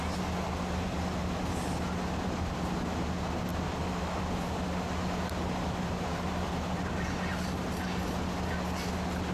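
Cruise ship machinery running with a steady low hum that holds the same pitch throughout.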